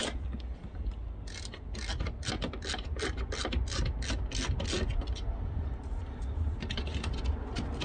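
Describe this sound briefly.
Irregular plastic clicks, scrapes and rubbing as hands work at the lower grille trim of a VW Passat B6's front bumper.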